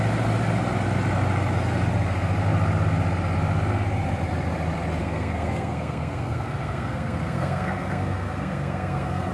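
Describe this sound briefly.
Diesel engine of a John Deere tractor working hard as it hauls a heavily loaded sugarcane trolley across a field, a steady low engine drone.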